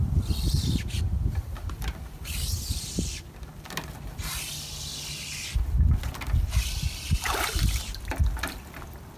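Wet magnet-fishing rope being hauled up hand over hand out of the water, with repeated bursts of dripping and swishing water. A few sharp low thumps come between about five and a half and eight seconds in.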